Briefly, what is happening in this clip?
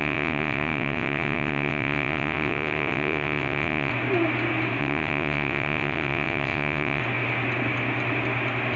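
Black & Decker EvenToast toaster oven baking with its heating element on: a steady low hum over an even hiss, with the timer ticking evenly.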